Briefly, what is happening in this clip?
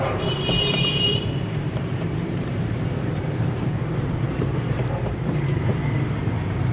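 Background road traffic: a steady low drone.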